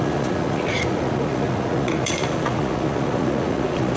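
A few light metal clinks, about a second in and twice a little after two seconds, as a screwdriver turns the brake hub and the grease gun's coupler is brought back to the hub's grease fitting. A steady background hiss runs under them.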